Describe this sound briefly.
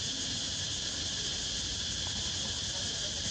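Steady, high-pitched insect drone, unchanging throughout.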